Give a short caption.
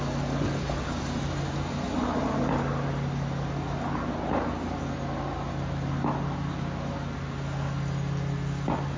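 A steady low mechanical hum.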